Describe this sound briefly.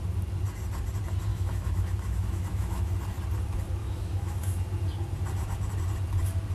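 Parker IM fountain pen's medium steel nib scratching lightly across paper as words are written by hand, with small ticks as strokes start and stop. A steady low hum runs underneath throughout.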